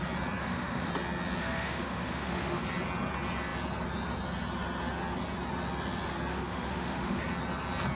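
Handheld electric animal clippers running with a steady buzz, shearing angora rabbit wool close to the skin.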